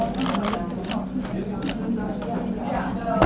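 Indistinct chatter of several people in a busy room, with many sharp clicks scattered through it and one louder knock about three seconds in.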